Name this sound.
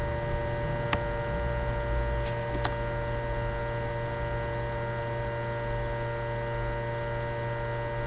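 electrical hum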